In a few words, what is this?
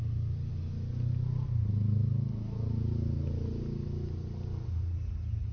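engine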